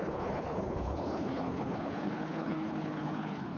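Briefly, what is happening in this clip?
Truck engine running hard, starting suddenly.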